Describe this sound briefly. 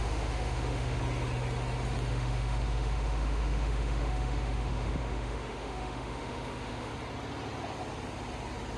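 Diesel engine of a 2022 Pierce Velocity fire pumper idling steadily with a deep, even hum.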